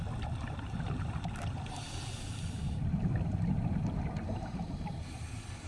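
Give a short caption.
Underwater sound of scuba breathing.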